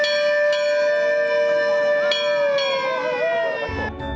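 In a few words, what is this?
siren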